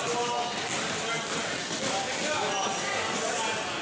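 Basketball bouncing on an indoor court during play, with a spectator shouting "go, go" at the start and other voices through it.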